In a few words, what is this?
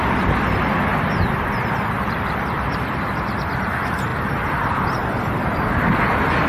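jet engine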